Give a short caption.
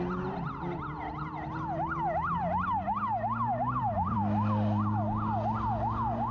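Escort motorcycle siren: a slow wail falls and rises.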